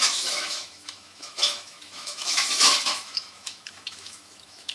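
Chopsticks working boiled pork in bowls: several short, soft scrapes and light knocks against the dishes, the clearest about three seconds in.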